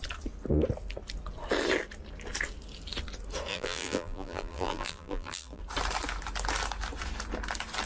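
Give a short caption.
Close-miked eating: a woman biting into and chewing a crisp-skinned fried food, an irregular run of sharp bites, crackles and mouth sounds.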